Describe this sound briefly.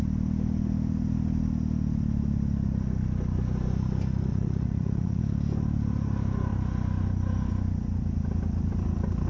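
Off-road vehicle engine running at low revs.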